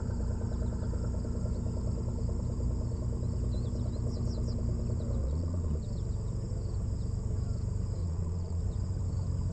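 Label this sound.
insects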